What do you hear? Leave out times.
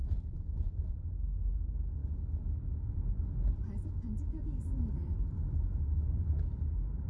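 Car driving in city traffic: a steady low rumble of engine and road noise.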